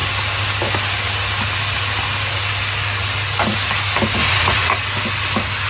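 Rice, egg and crumbled cup noodles sizzling in a nonstick frying pan with a steady hiss, while a wooden spatula stirs and turns them, tapping the pan now and then, with two sharper knocks about three and a half and four and a half seconds in.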